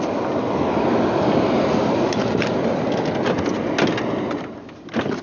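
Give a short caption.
Car driving, heard from inside the cabin: a steady rumble of tyres and engine.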